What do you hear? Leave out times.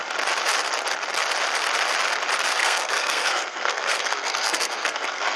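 BMW F800ST parallel-twin motorcycle riding at road speed, heard from a camera mounted on the bike.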